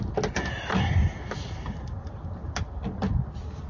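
Scattered small clicks and knocks from hands working at a car's rear license-plate recess, fitting a temporary tag, over a low rumble. The loudest knock comes about a second in, and a couple more follow near the end.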